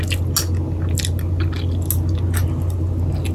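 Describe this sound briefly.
Close-up chewing of spicy instant noodles, eaten from chopsticks.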